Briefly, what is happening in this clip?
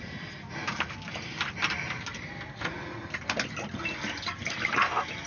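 Water being poured from a bottle into a pan.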